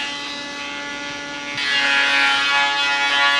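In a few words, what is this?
electric hum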